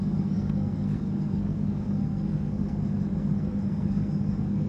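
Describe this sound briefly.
Car ferry's engines running with a steady low drone.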